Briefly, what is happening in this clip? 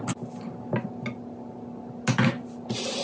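Kitchen knife chopping vegetables on a wooden cutting board.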